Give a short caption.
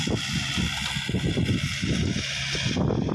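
A farm tractor's engine running steadily at a distance.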